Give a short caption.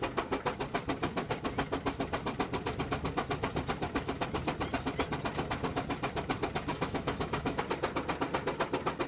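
Steam ploughing engine working.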